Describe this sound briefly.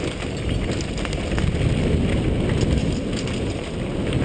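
Mountain bike ridden fast down a dirt trail, heard from a helmet-mounted camera: a continuous low rumble of tyres on dirt and wind on the microphone, with a few sharp knocks over bumps.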